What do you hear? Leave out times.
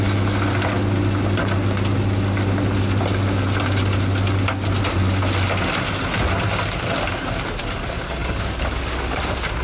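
Heavy diesel earthmoving machinery running, with stones knocking and clattering as rock is dumped and pushed.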